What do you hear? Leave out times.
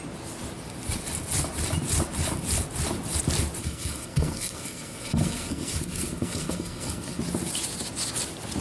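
Close-up kitchen handling sounds.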